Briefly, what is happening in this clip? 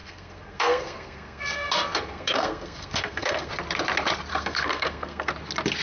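Water trickling and splashing as clams are rinsed by hand in an aluminium basin.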